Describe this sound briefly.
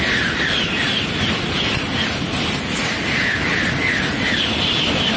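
Crows cawing in short runs of repeated calls, two bursts of several caws each, over a steady low rumble.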